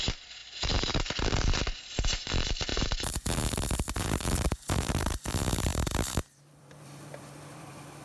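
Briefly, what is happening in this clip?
Wire-feed welder arc crackling in spurts with short pauses between them, welding a nut onto a stuck bolt so it can be turned out.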